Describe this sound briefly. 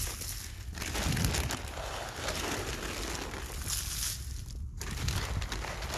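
Granular fertilizer being flung by hand around the base of a fruit tree, the granules landing on leaves and soil as a dense spray of small ticks and rustles, with a few dull thumps of steps or handling among the undergrowth.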